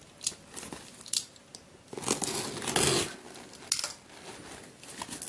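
Box cutter slitting the plastic film wrapped over a cardboard parcel, with bursts of crinkling and tearing plastic and a sharp click about three and a half seconds in.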